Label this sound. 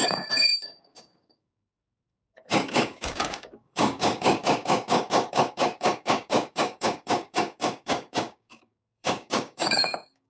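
hammering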